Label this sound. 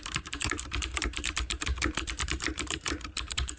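typing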